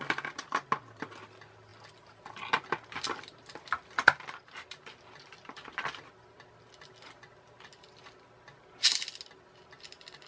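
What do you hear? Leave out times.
Small plastic and metal parts clicking and rattling as they are picked up and handled over a plastic tub of odds and ends.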